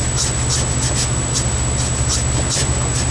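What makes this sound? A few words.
marker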